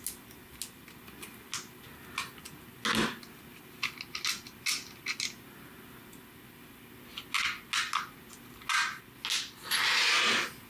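Scattered light clicks and ticks of a Phillips screwdriver and fingers working small screws out of a GFCI outlet's plastic back housing. A sharper click comes about three seconds in, a quick run of clicks about two-thirds through, and a short scraping rustle near the end.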